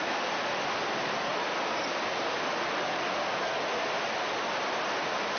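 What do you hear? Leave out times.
Large statue fountain's water splashing into its basin, a steady rushing hiss, with a murmur of people's voices underneath.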